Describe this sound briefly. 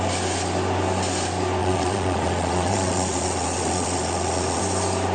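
Plasma cutter cutting along the welds of rusted steel hull plate: the arc and air hiss, in bursts that start and stop as the torch moves, over a steady low hum.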